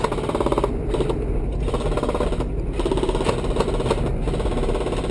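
Airsoft automatic gun firing on full auto in several long bursts of rapid, even clicks, over the steady rumble of the LMTV's diesel engine.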